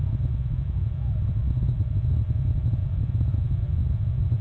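Steady low rumble with an uneven, buffeting flutter, typical of wind on an outdoor camera microphone.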